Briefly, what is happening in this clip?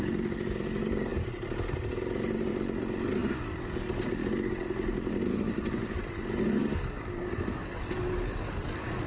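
Yamaha YZ250X two-stroke dirt bike engine revving up and down as the bike is ridden over a rocky trail, heard from on the bike with wind on the microphone.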